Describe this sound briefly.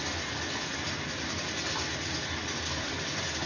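Water running steadily into a bathtub, a constant rushing hiss with small splashes here and there.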